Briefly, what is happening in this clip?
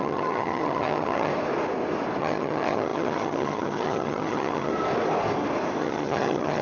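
Passenger train coaches rolling slowly out of the station, heard at an open coach window: a steady rumble of steel wheels on the rails, with a few brief, faint wheel squeals.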